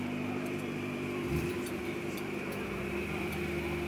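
Race car engines idling. About one and a half seconds in, another engine catches and settles into a steady idle with the others.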